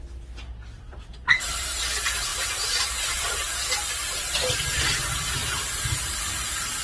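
Kitchen tap turned on about a second in, water running steadily into the sink and over a small wok as it is rinsed, then cut off suddenly at the end.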